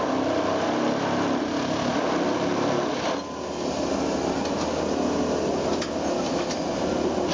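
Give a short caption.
Austrian-built multiple tie tamper at work with its sound-proofing cover raised, its tamping units plunging into and lifting out of the ballast.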